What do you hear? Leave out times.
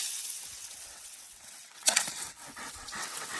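Dry pine branches, twigs and needles rustling, scraping and crackling irregularly as someone pushes through and works among a pine tree's lower branches.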